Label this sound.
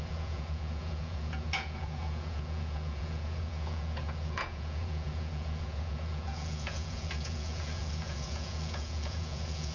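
frying food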